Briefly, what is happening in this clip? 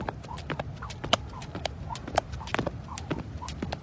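Skipping with a jump rope on brick pavers.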